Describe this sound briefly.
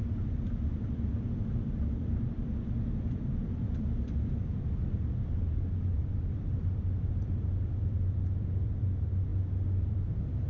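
Scania S520's V8 diesel engine running steadily while the truck is under way, a low drone mixed with road noise as heard in the cab. The engine note shifts a little a couple of times.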